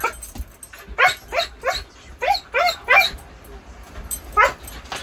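Husky puppy giving a string of short whines and yips, about seven in all, each a brief call that slides up in pitch.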